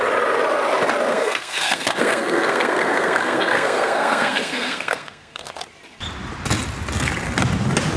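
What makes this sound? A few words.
skateboard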